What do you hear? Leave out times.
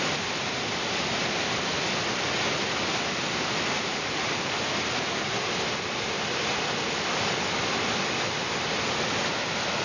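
Waterfall in heavy flow, a steady rushing roar of falling white water.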